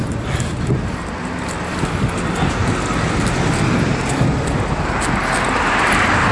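Passing road traffic: a car's tyre and engine noise, swelling toward the end over a steady low rumble.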